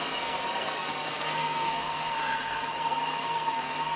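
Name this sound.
meat grinder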